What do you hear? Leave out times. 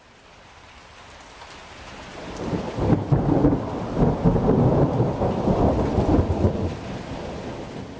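Rain falling.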